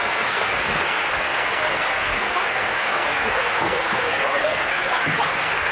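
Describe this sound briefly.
Studio audience applauding steadily and loudly, with some voices mixed in, in approval of a correct answer.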